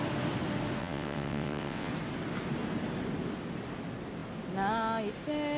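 Ocean surf washing in, a steady rushing noise. About four and a half seconds in, a woman's voice starts singing long, wavering notes over it.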